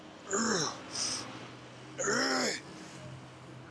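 A man's two strained grunts of effort during a dumbbell curl set, about two seconds apart, with a sharp hissing breath between them.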